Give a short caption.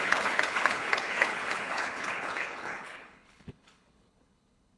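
Audience applauding: dense clapping that holds steady.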